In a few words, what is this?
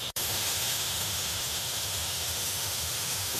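frying fish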